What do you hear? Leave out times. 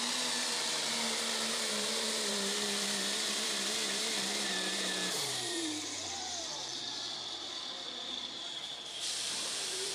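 Turbocharged Pro Stock diesel pickup engine, in a first-generation Dodge, run hard at full throttle while pulling the weight-transfer sled.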